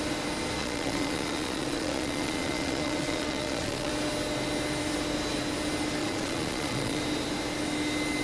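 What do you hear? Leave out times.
Laguna SmartShop 1 CNC router running: the spindle gives a steady whine over the loud, even rush of the vacuum hold-down pumps while the gantry moves the spindle across the empty table.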